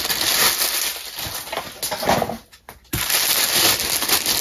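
Clear plastic packaging bag crinkling and rustling as a bagged toy figure part is handled, with a short pause a little past halfway.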